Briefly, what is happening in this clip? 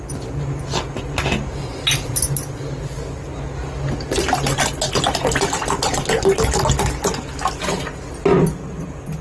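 Wire balloon whisk beating thin yogurt and cucumber raita in a metal bowl: liquid sloshing with the wires clicking against the bowl.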